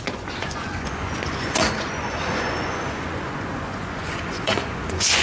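Stunt scooter landing a trick on concrete: sharp clacks of the deck and wheels hitting the ground at the start and again about one and a half seconds in, with a faint rolling sound in between and a couple of smaller knocks near the end.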